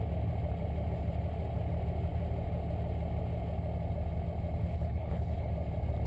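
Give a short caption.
Pickup truck's engine with a single stack exhaust, heard from the truck bed during a truck pull.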